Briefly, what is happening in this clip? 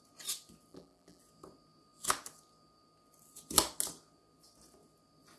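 Kitchen knife slicing a large raw carrot on a cutting board.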